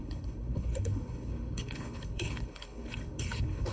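Light, scattered clicks and taps of a utensil against a metal pot of mashed potatoes, with one sharper click about two and a half seconds in.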